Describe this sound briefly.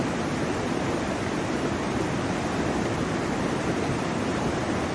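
Waterfall: a steady, even rush of falling water that does not change.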